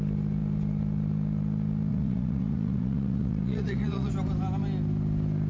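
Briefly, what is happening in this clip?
Daihatsu Cuore's engine running at a steady cruise, heard from inside the cabin as an even, unchanging low hum.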